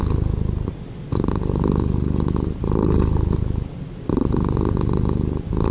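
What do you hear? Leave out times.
Tabby-and-white domestic cat purring close to the microphone.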